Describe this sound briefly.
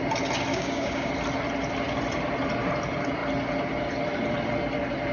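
Automatic pancake-making machine running its motor.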